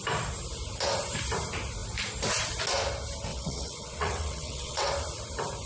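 Irregular sharp metallic clicks and knocks, about ten over the stretch, from a hand-worked roller bender as galvanized steel tube is rolled through it, some strokes ringing briefly.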